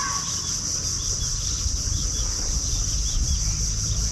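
Steady high-pitched drone of insects, with a short bird-like chirp right at the start and an uneven low rumble on the microphone underneath.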